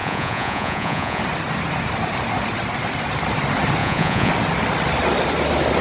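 A diesel truck engine idling with a steady low hum, under a steady rushing noise. The low hum grows a little stronger about halfway through.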